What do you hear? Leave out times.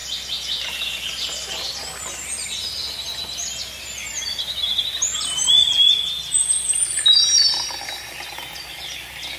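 Wild birds chirping and whistling in a garden.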